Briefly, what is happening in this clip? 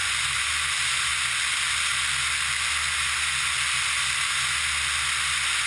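Steady rush of airflow over a camera mounted outside a Pipistrel Virus ultralight in flight, with the low, even drone of its engine and propeller underneath.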